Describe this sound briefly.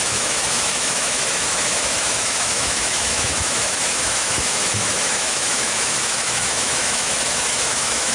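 Steady, unbroken rush of running water, with a few soft low bumps along the way.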